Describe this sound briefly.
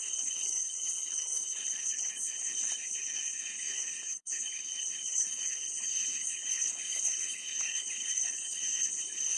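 Night chorus of insects, likely crickets among them: several steady, high-pitched trills layered on top of one another, pulsing finely.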